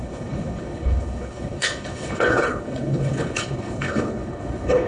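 Stainless steel pet food bowls clinking and knocking as kittens eat wet food from them, a few separate clinks, the loudest about two and a half seconds in with a short metallic ring. A brief steady tone sounds near the end.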